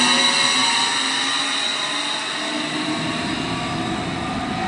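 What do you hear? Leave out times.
Stadler FLIRT electric multiple units in double traction running through the station, their traction-motor whine climbing steadily in pitch as they gather speed, over the rumble of wheels on the rails.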